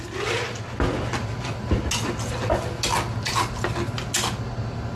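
A man drinking water from a large jug: a soft breath, then a series of short clicking gulps and swallows, over a steady low hum.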